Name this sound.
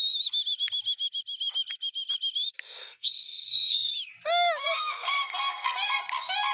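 whistle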